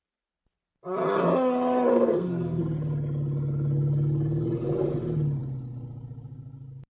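Imagined call of an American mastodon: a loud cry begins about half a second in, bends down in pitch, then settles into a long, low, steady call that cuts off suddenly near the end.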